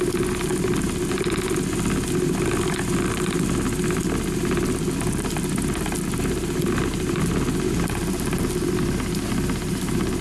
This is the sound of Elizabeth Johnston - AKA Shetland Handspun - spinning Shetland wool on an old Shetland wheel. Elizabeth Johnston produces outstanding handspun wool which she dyes with natural dyes such as madder and indigo. Elizabeth gets the best fleeces that she can through the Shetland Woolbrokers; once she has a few really nice fleeces, she hand spins and then dyes them. This is because it causes less damage to the wool fibres if they are spun before being dyed, rather than the other way around. As well as being an amazing spinner and dyer, Elizabeth is a talented knitter. I loved the afternoon that I spent with her, listening to her spinning wheels, talking about the rhythm and whirr of wheels, and looking through all the gorgeous hanks of handspun she had in her studio. In this recording, she is spinning wool and I am moving my microphones around the different parts of the wheel.
Shetland, Shetland Islands, UK, 7 August